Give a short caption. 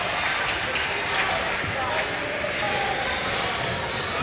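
Gym game ambience: many voices of players and spectators talking at once, with a basketball bouncing on the hardwood court now and then.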